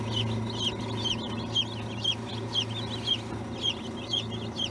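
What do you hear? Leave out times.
Newly hatched chicks peeping.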